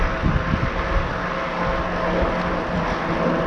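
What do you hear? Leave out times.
Riding noise of an e-mountain bike with a Bosch Performance Line drive: wind rushing and buffeting on the microphone over a steady hum from the drive and tyres.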